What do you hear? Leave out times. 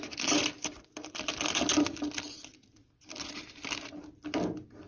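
Masking tape being peeled off a painted steel fuel tank and crumpled in the hand, in several separate spells of crinkling and tearing.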